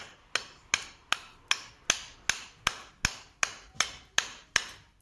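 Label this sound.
hammer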